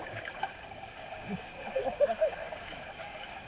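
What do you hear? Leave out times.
Muffled underwater sound in a swimming pool: water swishing and bubbling around the submerged camera.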